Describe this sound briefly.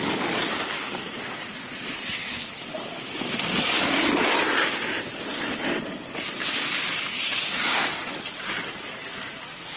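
Skis scraping and hissing over packed snow as skiers pass, heard as three swooshes that swell and fade.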